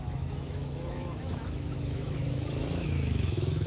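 Street traffic with motorcycle engines running close by, growing louder near the end as one passes, with voices in the background.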